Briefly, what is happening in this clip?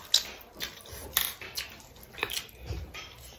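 Two people eating rice and fish curry by hand: faint chewing and wet mouth smacks.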